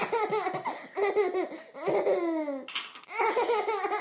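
A baby laughing in loud, high-pitched bursts, with one long falling laugh a little after halfway and a short breathy burst about three seconds in.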